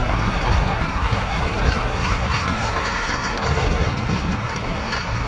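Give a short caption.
Steady mechanical drone of a New Holland T4.100 tractor pulling a five-shank chisel plow, mixed with wind buffeting the microphone.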